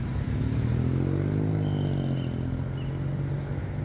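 A motor vehicle engine running close by in street traffic. Its note rises and then falls over a couple of seconds and is loudest about a second or two in.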